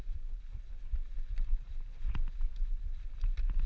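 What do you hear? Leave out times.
Mountain bike riding fast down a dirt singletrack: rattle, clicks and tyre noise over the trail.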